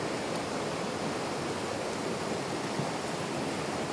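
Mountain stream flowing and rushing steadily over rocks, an even, unbroken water noise.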